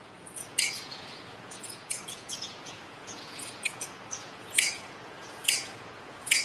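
Hand-held blade shears snipping through a sheep's fleece: a string of short, sharp snips, irregularly spaced about a second or less apart, as the shearer works the long blows along the sheep's side.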